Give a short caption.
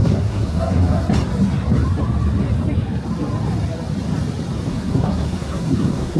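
Dollywood Express steam train's passenger cars rolling along the track, a steady low rumble heard from an open-air car, with faint rider voices.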